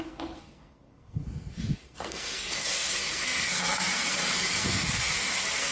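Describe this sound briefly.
Soap dispenser pumped with a couple of clicks.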